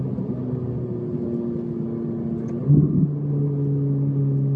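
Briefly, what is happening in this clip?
Car engine heard from inside the cabin, running at steady revs.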